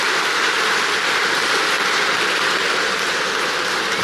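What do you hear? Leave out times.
Audience applauding.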